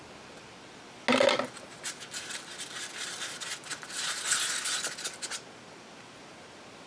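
A short loud sound about one and a half seconds in, then a wooden stir stick scraping and clicking in a small cup as resin paste thickened with walnut dust is mixed, for about three and a half seconds.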